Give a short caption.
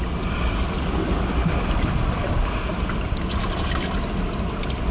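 Seawater running and trickling among shoreline rocks at low tide, a steady wash of water noise with a low rumble underneath.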